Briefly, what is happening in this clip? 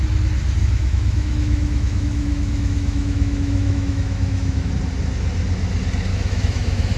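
GE Dash 8-40CM diesel locomotive approaching at the head of a freight train.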